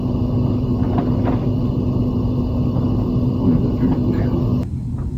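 Steady hum and whir of an electric fan running, with a few faint ticks. The sound drops away abruptly about four and a half seconds in.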